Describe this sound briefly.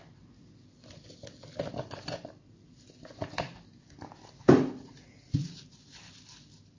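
Coconut husk being torn away: irregular tearing and crackling of the dry fibres, in short uneven bursts with pauses between.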